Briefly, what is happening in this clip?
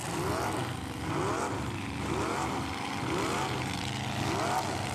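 Several demolition derby cars' engines running and revving at once.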